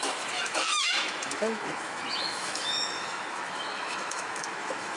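Sulphur-crested cockatoo giving one short, harsh screech about a second in, with scattered light clicks and taps as the cockatoos feed from a steel bowl. A few thin, high chirps follow.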